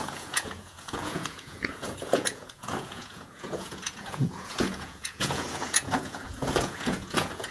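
Footsteps scuffing and crunching on a gravelly rock floor in a mine drift, with irregular small clicks and knocks several times a second.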